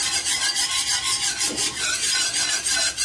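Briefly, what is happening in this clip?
Wire whisk scraping in quick, steady strokes around the bottom of an enameled cast-iron Dutch oven, stirring a roux of melted butter and flour.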